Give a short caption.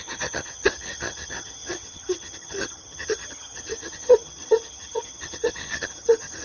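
Night insects such as crickets, a steady high-pitched trilling.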